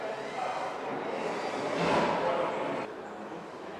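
Indistinct voices in a large gallery hall, loudest for about a second midway.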